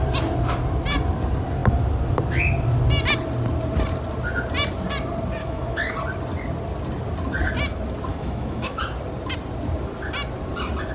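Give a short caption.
Zebra finches calling: many short calls, repeated irregularly throughout.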